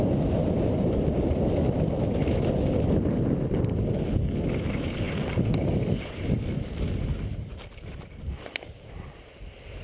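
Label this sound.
wind noise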